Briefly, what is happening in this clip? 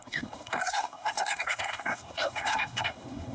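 Fast-forwarded soundtrack: voices sped up into quiet, high-pitched, chattering gabble that comes in short bursts with small gaps.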